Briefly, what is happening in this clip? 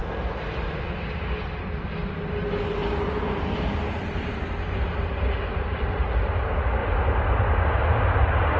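Airbus A380's four Rolls-Royce Trent 900 turbofans rumbling as the airliner touches down and rolls out, a steady jet roar with a deep low rumble.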